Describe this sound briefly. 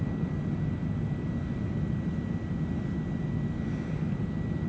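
Steady cabin noise of an Airbus A380 under way, a low rumble of its Rolls-Royce Trent 900 engines and airflow heard from inside the cabin, with a faint steady high whine.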